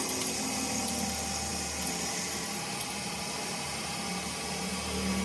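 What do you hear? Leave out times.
Metal lathe running, its chuck spinning a steel dumbbell rod while a cutting tool turns the rod's end: a steady motor and gearbox hum with the scrape of the tool cutting metal.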